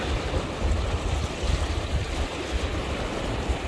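Gusty wind on the microphone, an uneven low rumble, over a steady hiss of beach surf.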